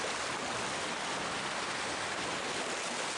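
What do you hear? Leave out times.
Steady rush of waves and wind noise on the microphone by the water.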